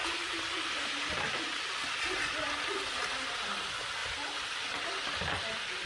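Crab pieces sizzling steadily in hot oil and butter in a steel pot, with a few sharp clinks and scrapes of a slotted metal spoon against the pot as the crab is lifted out.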